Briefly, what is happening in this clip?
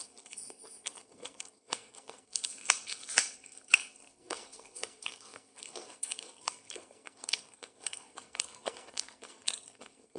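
Close-miked biting and chewing of crispy-coated whole chicken, with crunching and the crackle of the meat being torn apart by hand.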